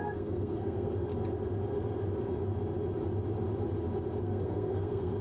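Steady cockpit noise of an Airbus A320 full flight simulator in flight: the simulated engine and airflow drone, a low hum under an even mid-range rush.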